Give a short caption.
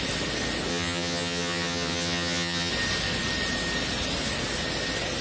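Military helicopter's turbine engines running steadily on the ground: a low rumble with a faint high whine.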